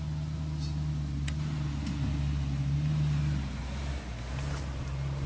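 Engine of a Mitsubishi L300 4WD van running at low revs as it crawls up a steep, rutted dirt track; a steady low drone whose note drops slightly about three and a half seconds in.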